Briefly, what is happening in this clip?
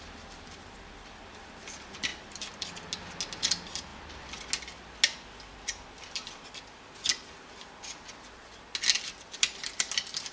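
Small clicks and taps of a hand tool and fingers working on a disassembled hair dryer's plastic housing and wiring. They come scattered.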